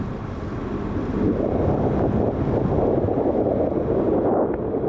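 Wind buffeting the microphone aboard a coaster ship under way, a gusty low noise that grows stronger about one and a half seconds in.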